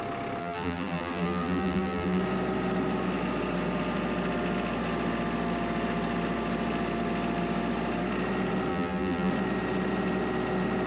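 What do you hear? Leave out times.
Kubota L3940 tractor's diesel engine running.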